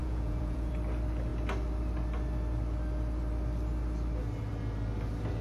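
Heavy machine's engine running steadily under a constant low hum, with a single knock about one and a half seconds in.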